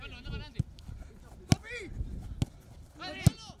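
Four sharp kicks of a football about a second apart, with players' shouts in between.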